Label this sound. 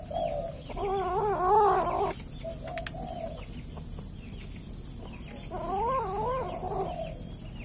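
kitten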